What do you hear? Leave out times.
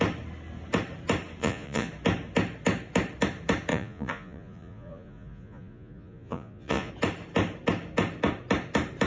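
Small hand hammer tapping a 24-karat gold earring piece held in pliers on a small steel anvil.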